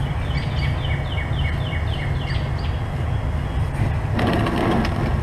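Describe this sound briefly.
A hand working a spin-on oil filter under a pickup truck.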